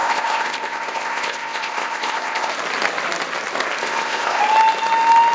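Audience applauding steadily. Near the end a long, steady whistle slides up and holds over the clapping.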